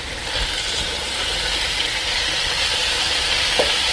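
Diced raw chicken breast sizzling steadily in hot olive oil in a preheated 12-inch cast-iron Dutch oven, stirred around with a wooden spatula; a light knock near the end.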